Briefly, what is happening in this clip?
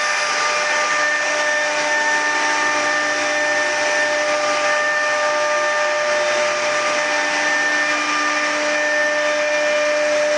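CNC router's auto-tool-change spindle running with a steady whine, while the machine's axis motors move the gantry.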